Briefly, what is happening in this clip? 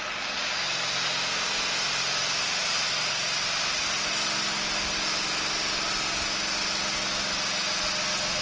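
A stone-cutting bridge saw's large circular blade cutting through a sandstone block. It makes a steady, loud hiss over a machine hum, with several steady whining tones.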